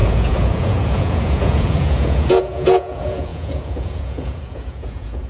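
A steam-and-diesel train rumbling and clattering over a steel girder bridge, then two short, loud blasts of the train's whistle about two and a half seconds in, after which the rolling noise fades as the train pulls away.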